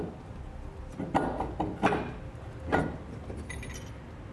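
Light metallic clinks and knocks, about five spread out, as the air helper spring assembly and its steel mounting bracket and hardware are handled up into place. One contact near the end rings briefly.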